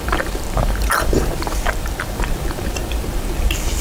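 Biting into and chewing a slab of braised pork belly (hong shao rou): wet mouth smacks and small clicks, with one louder smack about a second in.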